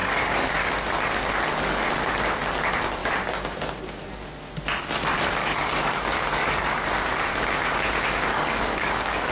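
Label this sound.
applause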